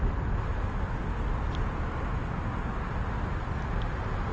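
Steady rumble of traffic on a busy highway, with a couple of faint clicks.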